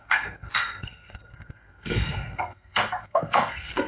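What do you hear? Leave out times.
Scattered clinks and knocks of metal kitchen utensils and dishes being set down and moved on a counter.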